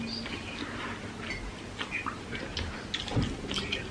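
Close-miked eating sounds: soft chewing of fried rice and chicken, with small scattered mouth clicks and ticks.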